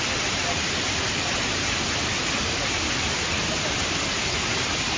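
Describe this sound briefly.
Steady rushing of a stream cascading over rocks below a waterfall: an even hiss that does not change.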